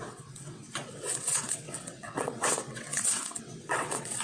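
Close-up eating sounds of someone chewing hard-fried corn taco shells: faint crunching with a few sharp crackles, the sharpest a little over three seconds in.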